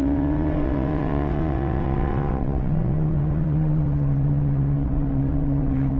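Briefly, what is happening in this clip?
Ford Coyote V8 in a Factory Five Type 65 Daytona Coupe, heard from inside the car at full track pace.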